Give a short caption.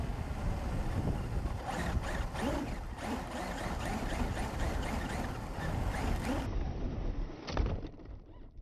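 Onboard sound of a Traxxas UDR RC truck driving fast over grass and dirt.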